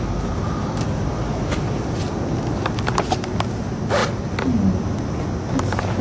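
Haircutting scissors snipping through hair: scattered sharp snips, with a quick run of several in the middle, over a steady background hiss.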